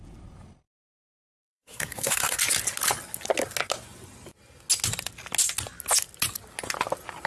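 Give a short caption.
Hard plastic toy tubes cracking and crunching under a slowly rolling car tyre.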